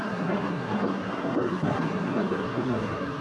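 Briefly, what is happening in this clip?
Inside the cabin of a 700 Series Shinkansen train in motion: a steady rumble of running noise with irregular knocks and thumps from the wheels on the track.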